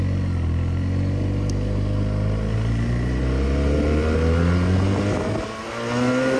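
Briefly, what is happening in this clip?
Benelli 302S motorcycle's parallel-twin engine under way, its revs rising and falling as it pulls through the gears.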